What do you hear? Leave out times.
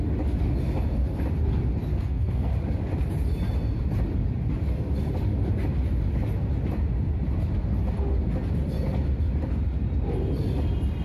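Goods train of loaded open box wagons rolling past close by: a steady heavy rumble with the clickety-clack of wheels over rail joints, and now and then a brief high wheel squeal.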